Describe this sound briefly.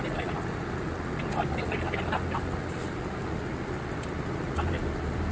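City bus engine running with a low, steady rumble, heard from the driver's seat as the bus moves slowly. A few faint short high sounds come through over it.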